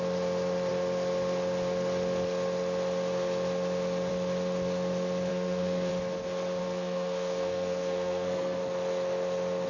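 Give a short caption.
Small boat's outboard motor running steadily at an unchanging pitch.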